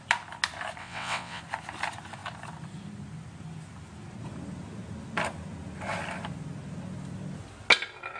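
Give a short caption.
Marbles rolling along the wavy grooves of a red wooden marble-run slope, clicking and clacking against the wood and each other as they pile up at the gate, in two long bouts with a lull between. Scattered clicks over a low hum come first.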